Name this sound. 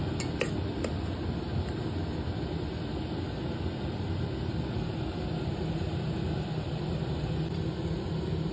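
cooking utensils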